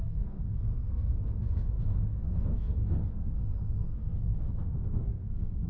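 Tram running over rails, heard from inside the car: a steady low rumble with irregular sharp clacks as the wheels cross the joints and frogs of a track junction.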